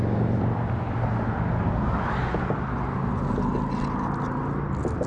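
Engine running steadily with a low hum, with a few faint clicks over it.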